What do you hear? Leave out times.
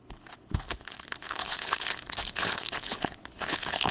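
A couple of light taps.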